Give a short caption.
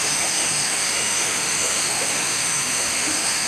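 Steady rush of a muddy, swollen river, with insects chirping and buzzing in high, steady tones.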